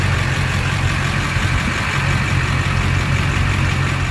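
2003 Duramax 6.6 V8 turbodiesel engine idling steadily, an even low rumble.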